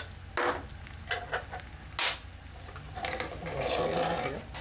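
Cut-off saw blades and metal parts handled on a workbench: a few sharp clacks and knocks in the first couple of seconds, then a second or so of rubbing and scraping.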